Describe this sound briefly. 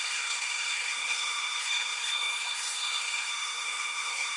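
Bandsaw slowly cutting through a log of very hard arbutus (madrona) wood fed on a sled jig.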